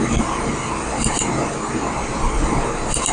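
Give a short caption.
Computer mouse button clicking several times, the clicks mostly in quick pairs, over faint room noise with a soft low thump or two.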